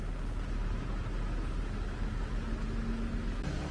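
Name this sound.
river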